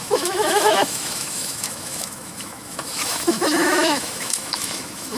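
A goat bleating twice, each call lasting about two-thirds of a second with a wavering pitch, then a shorter, fainter bleat near the end. Two sharp clicks come between the second and third calls.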